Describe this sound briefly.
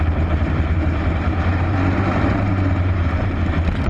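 Race car engine running hard, heard from a camera mounted on the car as it laps a dirt oval, a loud steady low drone with wind and road noise over it.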